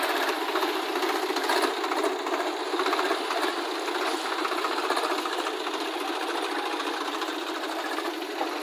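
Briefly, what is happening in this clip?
Diesel engines of a Swaraj tractor and a JCB 3DX backhoe loader running with a fast clatter as the tractor moves off pulling a trolley loaded with soil.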